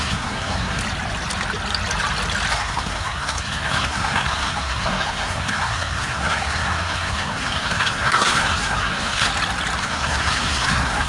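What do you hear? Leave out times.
Water trickling and rippling steadily out of a culvert partly blocked by a beaver dam of sticks and mud, with scattered small clicks and splashes.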